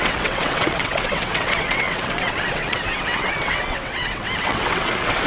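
A large flock of waterbirds calling all at once: many short, overlapping honking calls over a steady rushing noise.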